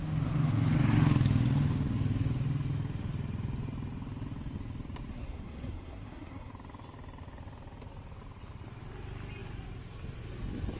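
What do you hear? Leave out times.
Honda scooter's small single-cylinder engine running as it is ridden over a rough, potholed road.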